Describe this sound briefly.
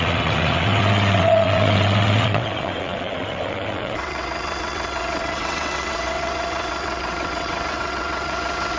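Tractor engine running steadily.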